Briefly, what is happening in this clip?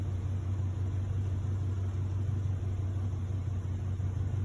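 Ram 1500 pickup's engine idling, a steady low hum.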